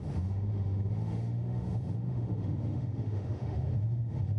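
Demolition derby car's engine running loudly at fairly steady revs, heard from inside the stripped-out cabin, with a few brief noisy rushes over it.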